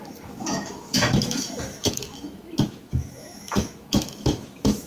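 Sticky homemade slime squeezed and pulled in the hands, making sharp, irregular clicks and smacks, about nine of them, with the loudest a little after a second in and again near the end.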